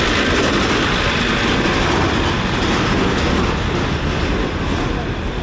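Yuejin light truck driving past over a cobblestone street: a steady rumble of engine and tyres clattering on the stone setts, easing a little near the end as it moves away.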